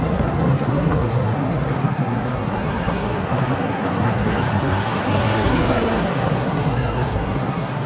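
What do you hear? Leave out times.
Traffic passing on a town street.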